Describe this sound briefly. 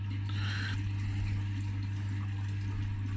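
Aquarium water trickling and flowing, over a steady low hum from the tank's pump.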